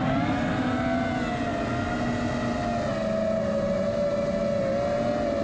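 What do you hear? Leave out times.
Radio-controlled model aircraft's motor whining in flight.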